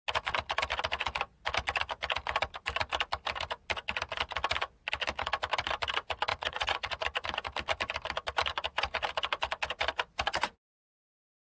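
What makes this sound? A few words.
clicking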